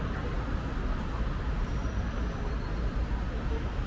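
Steady road-traffic noise of cars driving past on a busy city street, an even, unbroken din strongest in the low range.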